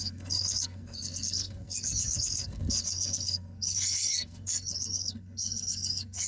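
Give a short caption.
Common myna nestlings begging: shrill, raspy squealing calls in short bursts, over and over.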